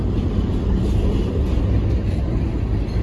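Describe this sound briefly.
Freight train tank cars and covered hoppers rolling past: a steady heavy rumble of steel wheels on the rails.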